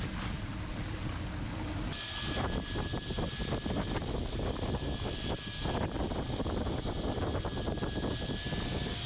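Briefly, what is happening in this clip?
Water rushing along the hull of a moving boat, with heavy wind buffeting the microphone.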